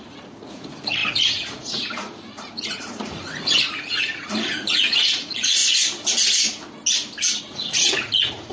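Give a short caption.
A group of budgerigars chattering and squawking, in loud spells of fast, busy chatter with quieter gaps between.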